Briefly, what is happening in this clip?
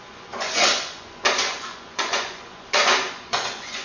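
A utensil clacking and scraping against a baking sheet and a blender jar as roasted peppers and tomatoes are moved into the blender.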